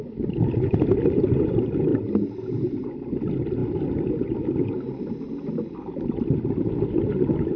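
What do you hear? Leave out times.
Scuba diver's regulator breathing heard underwater.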